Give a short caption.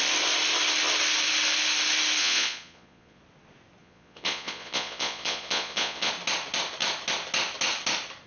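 Power tool working loose the oil pan bolts on a truck engine.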